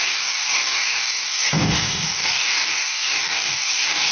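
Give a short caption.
Soaked chana dal deep-frying in hot oil in a wire mesh strainer basket, a steady sizzle as it is stirred with a spatula; the dal is nearly crisp.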